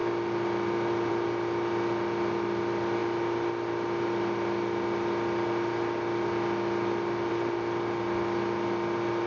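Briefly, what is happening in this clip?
Old Frick sawmill running free between cuts: the large circular blade spinning and its belt drive and power unit running steadily.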